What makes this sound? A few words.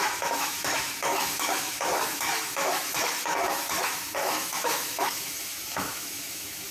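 frying pan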